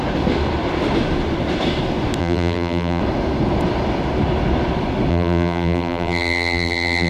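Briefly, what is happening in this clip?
Electric commuter train running at speed, heard from inside the carriage as a steady rumble.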